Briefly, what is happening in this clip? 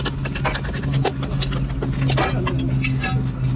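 Hands packing and smoothing gritty sealing sand against the steel mould of a rail thermite weld: irregular scratches and clicks of grit and hands on metal, over a steady low hum.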